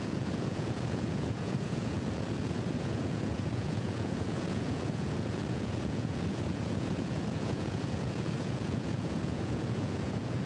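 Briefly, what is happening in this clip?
2004 Harley-Davidson Fat Boy cruising at steady speed: a constant rush of wind on the microphone over the bike's engine and road noise, without let-up.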